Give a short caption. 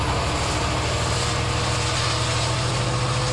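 Metra MP36PH-3S diesel-electric passenger locomotive pulling away close by.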